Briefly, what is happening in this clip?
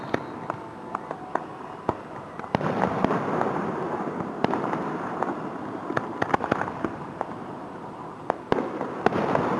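Aerial fireworks display heard from about a quarter mile away: many sharp bangs of shells bursting, with crackling, coming in waves that swell and fade several times.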